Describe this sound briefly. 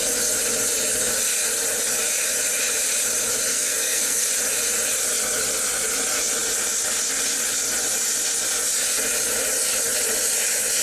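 Stationary steam locomotive letting off steam: a steady, loud hiss.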